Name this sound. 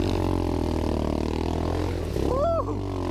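pit bike engine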